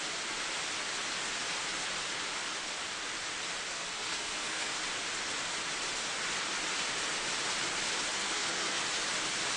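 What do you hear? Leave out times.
Heavy, steady rain.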